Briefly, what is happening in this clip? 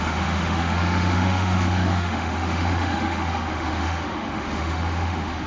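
Heavy diesel engines of earthmoving machinery running under load with a deep, steady note, which rises and falls a few times as the throttle changes.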